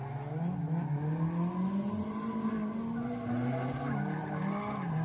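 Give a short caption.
Drift car's engine revving up and down repeatedly, its pitch rising and falling several times, with tyres squealing as the car slides.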